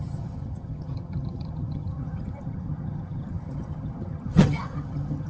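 Steady low rumble aboard a small fishing boat with faint water sounds, then one sharp slap about four and a half seconds in as a hairtail is landed.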